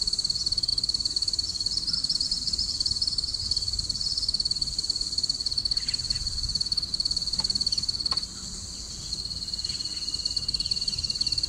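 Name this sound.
insects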